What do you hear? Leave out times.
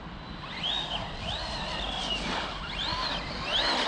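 Arrma Kraton 4S RC monster truck's brushless motor whining up and down in pitch as the throttle is worked in bursts, with a few sharp knocks scattered through, over a steady low rumble.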